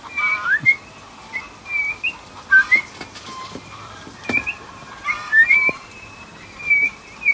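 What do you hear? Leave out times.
A toche (oriole) calling in a tree.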